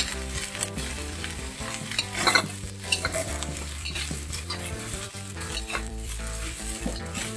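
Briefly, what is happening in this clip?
Tempeh and long beans sizzling in oil in a steel wok while a metal spatula stirs and tosses them, with repeated scraping strokes against the pan.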